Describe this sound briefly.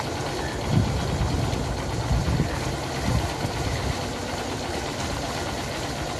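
Street traffic: vehicle engines running and passing at a road junction.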